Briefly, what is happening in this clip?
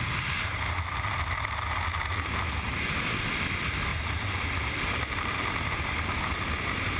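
Freefall wind blasting over a helmet-mounted camera's microphone.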